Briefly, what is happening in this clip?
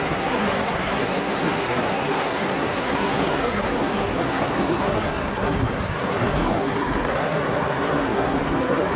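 Kunhar River rushing fast.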